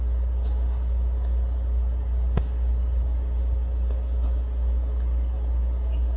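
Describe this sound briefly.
Steady low hum of microphone and room background noise.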